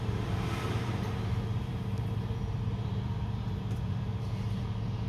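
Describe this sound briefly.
A steady low mechanical hum, even in level throughout.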